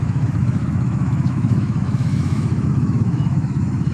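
Road traffic, mostly motorcycles with a few cars, running their engines steadily as they cross the railway tracks at a level crossing.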